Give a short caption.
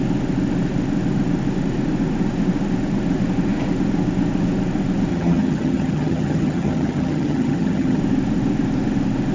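Steady low drone of a stationary car running, heard from inside the cabin.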